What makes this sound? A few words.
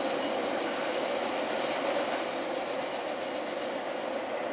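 freight train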